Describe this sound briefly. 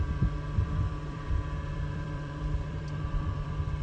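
Steady machine hum and whine inside an Antonov An-26 cockpit on the ground, several steady tones held over a low rumble.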